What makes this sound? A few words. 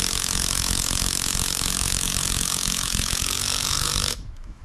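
power drill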